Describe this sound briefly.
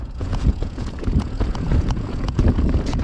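Mountain bike rolling along a dirt trail: tyre noise with the bike clicking and rattling over bumps.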